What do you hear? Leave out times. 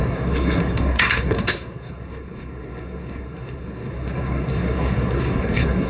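Light metal clinks as an oil line and its fittings are worked past the oil pan and exhaust downpipe under the car.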